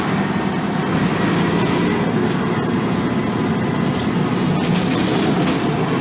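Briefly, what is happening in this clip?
Dennis Trident double-decker bus engine working hard, heard from inside the upper deck, its pitch rising and falling several times as the bus accelerates and the automatic gearbox changes gear.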